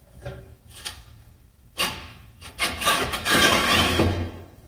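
A knock about two seconds in, then a pine 2x4 scraping and rubbing as it is slid by hand into a steel C-channel under a cast-iron lathe bed for a couple of seconds.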